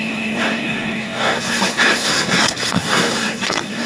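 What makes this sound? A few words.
footsteps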